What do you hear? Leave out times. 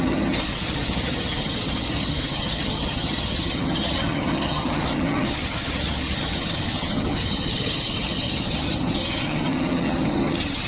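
Homemade circular saw bench ripping a mahogany slab, its drive running steadily under the cut. The high hiss of the blade in the wood drops away several times, leaving the free-spinning blade and drive humming.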